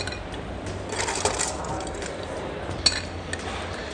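Ice cubes dropped into a glass mixing glass, clinking against the glass in a few separate bursts.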